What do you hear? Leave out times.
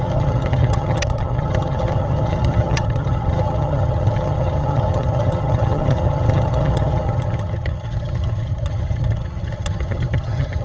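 Road bicycle being ridden, with steady rolling noise from the tyres and drivetrain. Wind buffets the camera's microphone, giving a constant low rumble.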